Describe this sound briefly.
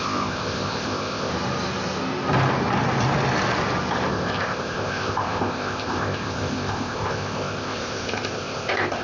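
Volvo EC210C crawler excavator's diesel engine running steadily.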